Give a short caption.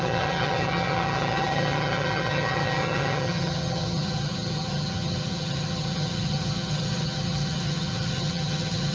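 Diesel freight locomotive horn sounding blasts for a grade crossing.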